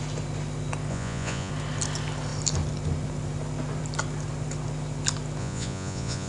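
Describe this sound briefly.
A person chewing a mouthful of sandwich with the mouth closed: soft, irregular wet clicks and smacks. A steady low hum runs underneath.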